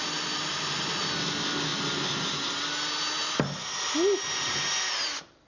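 DeWalt cordless drill running steadily as it drills into wall tile, with a sharp click partway through, then stopping suddenly near the end.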